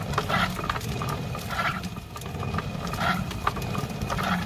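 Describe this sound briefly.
A few sharp knocks.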